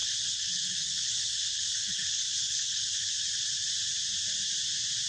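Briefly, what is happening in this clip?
A steady, unbroken chorus of insects shrilling in the forest.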